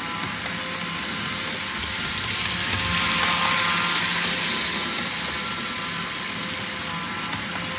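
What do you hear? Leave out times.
Bachmann HO scale model train running laps around an oval of track: the steady running noise of its motor and wheels on the rails.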